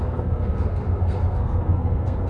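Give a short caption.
Outdoor passenger lift cabin climbing its shaft, heard from inside the cabin: a steady low hum and rumble from the lift running, with a few faint steady tones above it.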